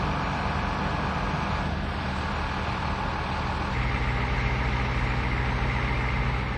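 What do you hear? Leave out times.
A large vehicle's engine idling steadily.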